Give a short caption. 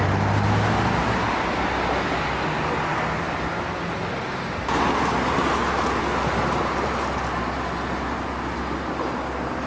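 Street traffic noise.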